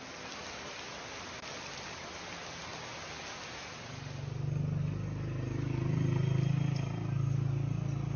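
Heavy rain pouring onto a wet paved street, an even hiss. About three and a half seconds in it gives way to a louder steady low hum.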